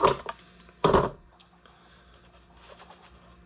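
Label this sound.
chainsaw handling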